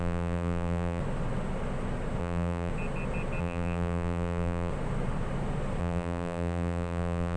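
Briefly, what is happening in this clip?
Steady low running rumble inside a car's cabin, unchanging throughout.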